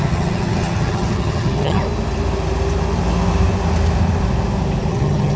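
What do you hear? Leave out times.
Rock-crawling pickup truck's engine running at low revs as the truck crawls over boulders.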